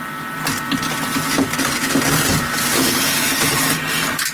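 Utility knife cutting through the thin holding tabs of a milled 2 mm FR4 fibreglass sheet: irregular scraping cuts and sharp clicks about a second apart, over a steady low hum.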